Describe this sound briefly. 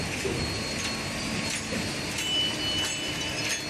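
Automatic plastic spoon, fork and knife packing machines running: a steady mechanical clatter full of quick clicks, with a thin high tone over it.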